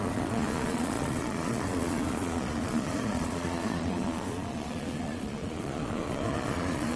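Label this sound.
go-kart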